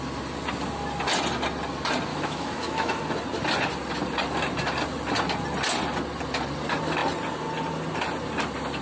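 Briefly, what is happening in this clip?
Wheeled excavator's diesel engine running steadily, with a thin whine that comes and goes.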